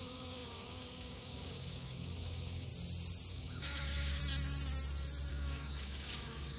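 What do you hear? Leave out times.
Honeybees buzzing close by at the water's edge, over a loud, steady, high-pitched insect chorus.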